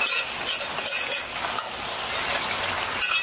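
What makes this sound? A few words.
frying food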